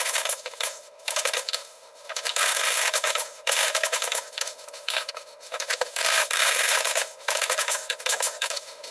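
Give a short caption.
Jack plane taking shavings off a bandsawn stool-leg taper held in a vise.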